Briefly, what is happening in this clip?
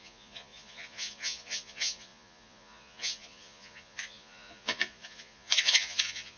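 Finger-pump spray bottles of Distress Oxide ink misting onto card.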